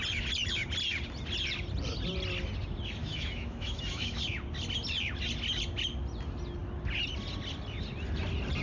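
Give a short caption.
A flock of birds perched in the treetops, chirping and calling over each other in quick overlapping spells.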